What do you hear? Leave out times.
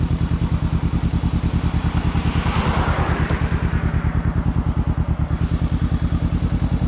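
Honda CBR500R's parallel-twin engine running at low revs, a steady, even beat.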